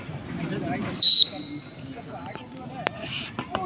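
Referee's whistle, one short high blast a little over a second in, starting a stick-pushing bout. Low voices of onlookers murmur around it, and a sharp click comes near the end.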